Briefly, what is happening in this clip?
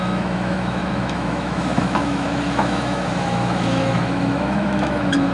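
Cat 315D L hydraulic excavator working.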